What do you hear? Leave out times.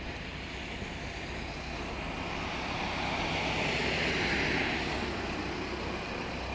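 Steady road-traffic hum with a low rumble.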